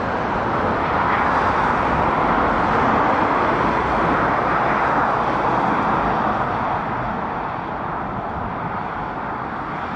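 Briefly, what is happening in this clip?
Dual-carriageway traffic: a steady roar of tyres and engines that swells as cars, vans and lorries pass.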